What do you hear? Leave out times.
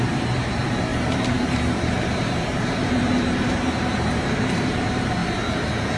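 Steady low machine hum with a faint high whine from a powered-up CNC vertical machining center.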